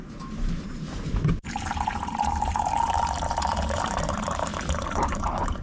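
Hot water poured from an insulated vacuum flask into a ceramic mug, a steady splashing fill. It is preceded about a second in by a single sharp knock.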